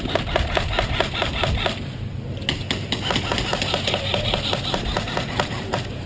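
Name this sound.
airsoft gun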